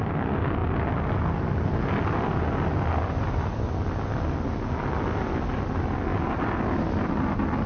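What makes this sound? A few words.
rumble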